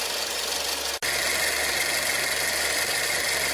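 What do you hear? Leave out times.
Luch-2 8mm film projector running steadily with film threaded through it: the motor and film-advance mechanism running.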